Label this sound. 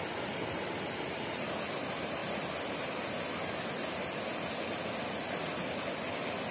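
floodwater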